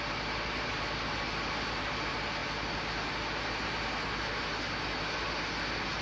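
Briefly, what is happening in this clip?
Large vertical band sawmill running, a loud, steady, dense machine noise that hardly changes from start to finish.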